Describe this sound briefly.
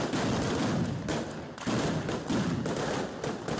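A ground barrage of fireworks.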